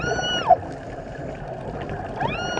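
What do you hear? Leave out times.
Underwater sound of scuba diving: steady bubbling and hiss from a diver's regulator exhalations.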